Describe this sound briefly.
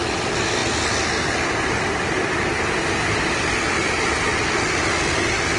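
Steady, loud engine and air noise of an aircraft heard from on board, unbroken as it flies past the cliffs and comes down towards the runway.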